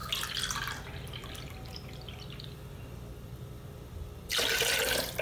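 Milk pouring from a carton into a glass measuring cup, then a louder rush of liquid a little over four and a half seconds in as a cupful is tipped into a plastic blender jug.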